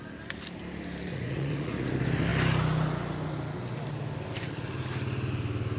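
A motor vehicle's engine running steadily with a low hum. It grows louder to a peak with a rush of noise about two and a half seconds in, then settles back.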